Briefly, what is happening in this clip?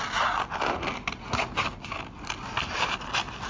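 Scissors cutting through a sheet of coloured paper in a run of short snips, with the paper rustling as it is turned against the blades.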